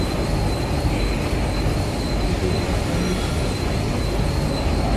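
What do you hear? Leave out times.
Three-side sealing wet wipe packaging machine running: a steady mechanical din with a thin, high, steady tone held over it.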